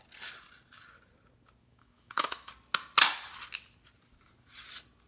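Handheld bat-shaped craft paper punch snapping through paper: several sharp clicks a little over two seconds in, the loudest about three seconds in, with paper rustling before and after.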